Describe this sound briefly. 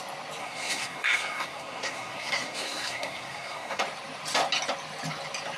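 A steel ladle stirring buttermilk and gram flour in a stainless steel pot.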